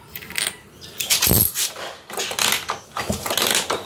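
Metal clinking and rattling of a spark plug socket and extension being handled and lifted off the spark plug: one loud clink about one and a half seconds in, then a quicker run of small clinks toward the end.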